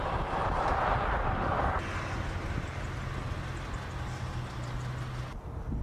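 Highway roadside noise of passing traffic, a steady rushing hum that shifts abruptly about two seconds in and again near the end.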